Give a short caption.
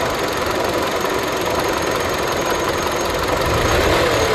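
2013 Kia Cerato's 1.6-litre DOHC 16-valve four-cylinder engine idling and being revved several times.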